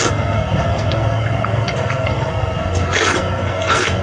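Eating watery curd rice (dahi pakhala) by hand: three short wet mouth sounds, one near the start, a louder one about three seconds in and another just after.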